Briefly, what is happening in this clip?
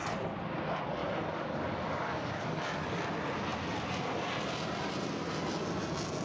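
Su-35 jet fighter flying low overhead on afterburner.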